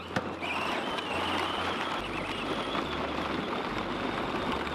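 Battery-powered John Deere kids' ride-on toy tractors driving over gravel: hard plastic wheels crunching and rattling on the stones, with a steady high electric-motor whine.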